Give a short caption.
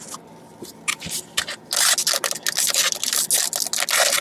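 Plastic wrap crackling and tearing and cardboard scraping as a sealed box of Topps Strata baseball cards is unwrapped and its lid opened: a run of irregular crinkles, scrapes and clicks.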